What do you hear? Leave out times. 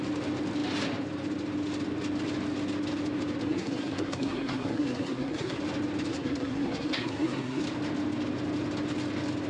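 Tractor-drawn bean picker running: its picking reel, conveyor and debris fan, with the pulling tractor's engine, make a steady mechanical drone with a held hum.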